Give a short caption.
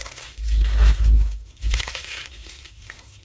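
Puffed rice cakes being crumbled by hand into a bowl.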